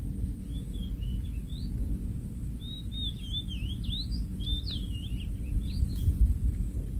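A small songbird twittering: a quick run of short, high chirps from about half a second in until about five and a half seconds in, over a low rumble, with a few thumps near the end.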